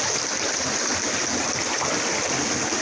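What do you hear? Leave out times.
Steady rushing and trickling of a small river flowing over rocks.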